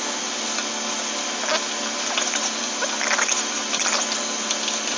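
Helicoil tap being turned by hand, cutting threads into soft aluminum, giving faint, scattered short squeaks as the tap bites and is worked back and forth.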